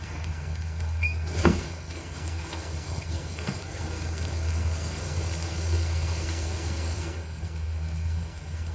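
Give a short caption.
Food frying in a pan.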